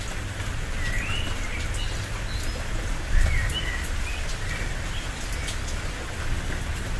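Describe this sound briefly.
Steady rain falling on a roof, with scattered individual drops and a low rumble underneath.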